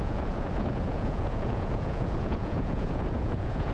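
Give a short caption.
Wind buffeting the microphone in the open cabin of a Nissan 370Z roadster driving with the top down: a steady rush strongest in the low end, with the car's driving noise mixed in beneath it.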